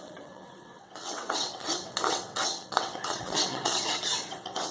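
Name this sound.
spatula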